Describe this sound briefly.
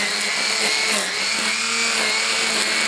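Parkside PPFSA 40-Li A1 cordless grass trimmer running at full speed, its nylon line cutting grass.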